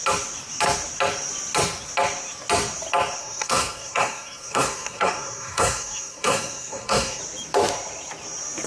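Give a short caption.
Hammer driving nails into a wooden pole crossbar.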